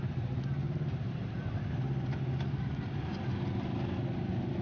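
Off-road vehicle engine running steadily on the move, with a low, even drone.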